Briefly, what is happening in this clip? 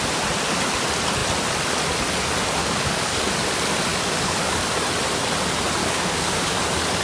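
Creek water rushing steadily over a small waterfall, an even hiss with no let-up.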